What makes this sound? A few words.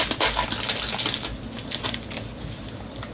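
card pack wrapper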